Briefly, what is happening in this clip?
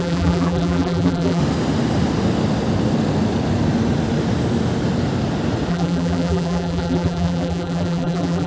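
Steady low rumble of city traffic, an even, unbroken hum.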